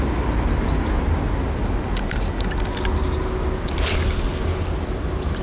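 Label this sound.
bird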